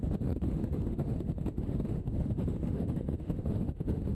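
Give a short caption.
1997 Mazda Miata's 1.8-litre four-cylinder engine running hard at track speed, heard from inside the open cockpit over loud wind and road noise.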